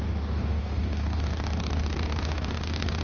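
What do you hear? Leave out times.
Harley-Davidson Heritage Classic 114's Milwaukee-Eight 114 V-twin running under way, a steady low engine note.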